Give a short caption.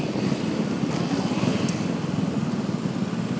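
Street traffic heard from a moving vehicle: engines and road noise with wind rumble on the microphone.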